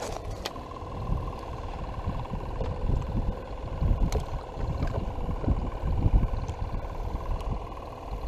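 Low rumble of wind and handling on the microphone, with a few small clicks and rustles as hands work in a live-bait bucket. A faint steady hum runs underneath from about half a second in.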